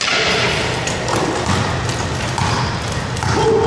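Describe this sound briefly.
Wheelchair basketball play on a hardwood gym court: a basketball bouncing and the knocks and thuds of sports wheelchairs, several sharp hits.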